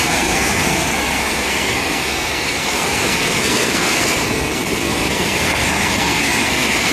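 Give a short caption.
Surf breaking on a sandy shore.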